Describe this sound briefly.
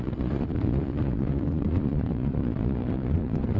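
Sport motorcycle engine running at a steady cruise under heavy wind rush on the microphone.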